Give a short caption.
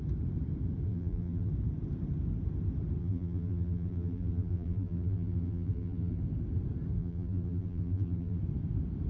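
Steady, deep rumble inside an airliner cabin on descent: jet engine and airflow noise heard from a window seat.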